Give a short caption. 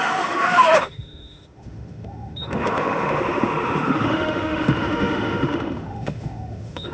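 Ryobi 36V brushless crushing shredder's motor whining as it crushes a thick branch.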